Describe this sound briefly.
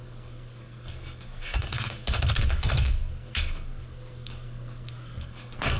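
Typing on a computer keyboard in four short bursts with pauses between.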